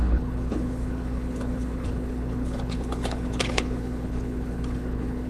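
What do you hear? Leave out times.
Open refrigerator humming steadily, with rustling, crinkling and small clicks as packages and jars are handled inside it.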